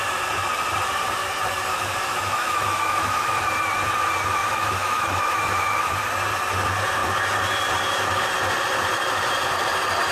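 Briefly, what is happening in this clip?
Ridgid R8604 18V cordless compact band saw running at a steady speed with its blade cutting through 2-inch steel angle iron, a steady whine with several held tones.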